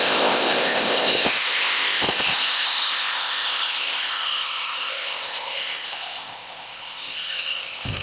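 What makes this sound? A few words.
angle grinder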